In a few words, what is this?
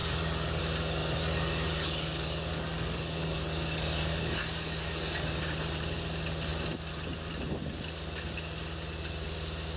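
tractor engine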